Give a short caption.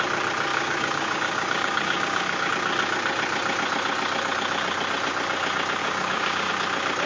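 Kubota MU4501 tractor's 2434 cc four-cylinder diesel engine running steadily at low revs while the tractor turns on full steering lock.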